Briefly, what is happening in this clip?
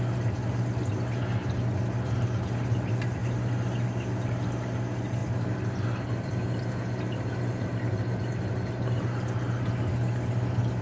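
Saltwater aquarium sump running with its protein skimmer on: steady trickling and splashing water over a constant low hum.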